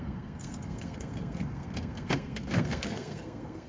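Keys jangling: a run of light, metallic jingling clicks with some rustling, over a low steady rumble.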